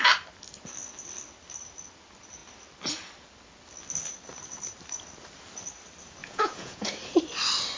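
Baby of seven to eight months making short, high-pitched squeals, falling in pitch, a few seconds apart.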